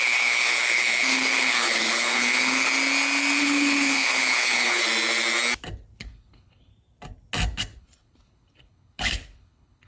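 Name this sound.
power tool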